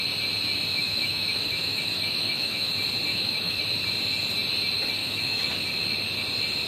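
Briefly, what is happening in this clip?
Steady insect chorus: two unbroken high-pitched tones.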